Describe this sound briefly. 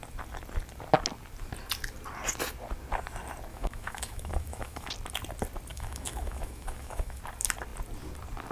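Close-miked eating: chewing and biting with crunchy bites and many sharp, wet mouth clicks, while fingers mix rice into curry gravy.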